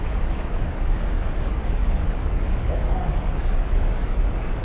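Woodland ambience: a steady low rumble of wind on the microphone, with a few faint, high bird chirps now and then.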